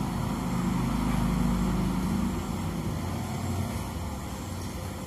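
A low motor hum that swells to a peak about one and a half seconds in and then slowly fades.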